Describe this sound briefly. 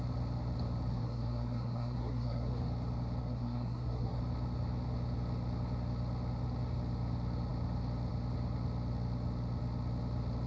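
Single-engine aerobatic plane's piston engine and propeller running at a steady, unchanging speed, heard loud from inside the closed cockpit.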